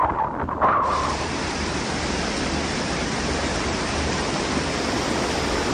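Wind buffeting the microphone for about a second, then a steady rushing hiss of muddy floodwater streaming across a road.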